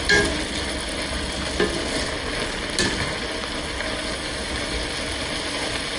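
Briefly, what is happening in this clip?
Purple cabbage and mushrooms sizzling quietly and steadily in a stainless steel sauté pan. A wooden spatula stirring them knocks against the pan a few times.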